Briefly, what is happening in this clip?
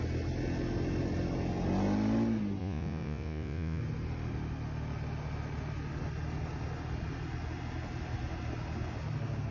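Four-wheeler engine running under the rider while travelling a gravel road.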